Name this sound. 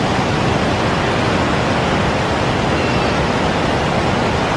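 ambient noise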